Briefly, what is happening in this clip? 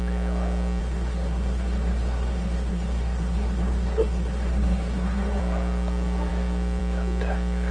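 Steady electrical mains hum with a low buzz, under faint scattered small sounds and a couple of light clicks.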